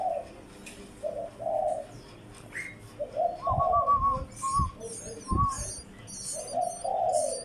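Dove cooing in repeated low phrases, with high, rapid chirping of small birds joining from about halfway in. A few dull thumps in the middle.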